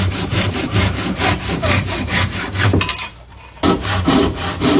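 Hand saw held flat on a stool seat, sawing off the protruding end of a wooden leg and its walnut wedge flush with the top in steady back-and-forth strokes, about two a second. There is a short pause a little after three seconds, then the strokes resume.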